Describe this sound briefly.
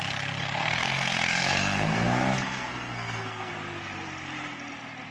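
Tractor diesel engine revving up under load.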